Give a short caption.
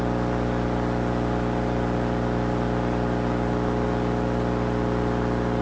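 Steady electrical buzzing hum of many even tones at one constant level, unchanging throughout: a recording fault standing in for audio that was lost.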